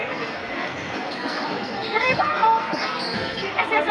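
A basketball game in a large covered court: a ball bouncing on the court over steady spectator chatter, with voices shouting from about two seconds in.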